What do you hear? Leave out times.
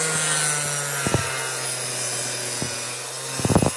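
A power tool working wood: a steady motor hum under a rough rubbing, grinding sound.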